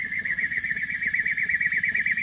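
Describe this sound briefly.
Rainforest animal calls.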